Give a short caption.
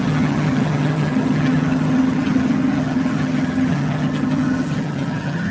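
Engine of an open safari game-drive vehicle running steadily as it drives along a dirt track, with a low, even engine note and road noise.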